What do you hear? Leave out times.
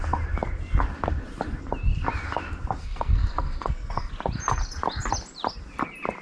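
Barefoot horse's hooves on a tarmac road at a walk.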